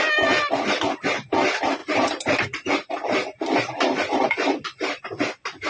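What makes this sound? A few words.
animal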